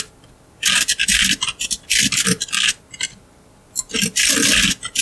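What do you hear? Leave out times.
Computer keyboard typing in about five short bursts of keystrokes with brief silent gaps between them.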